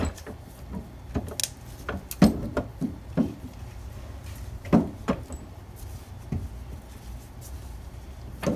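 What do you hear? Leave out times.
Irregular light knocks and clicks as a motorcycle fork leg is handled and worked on in a bench vise.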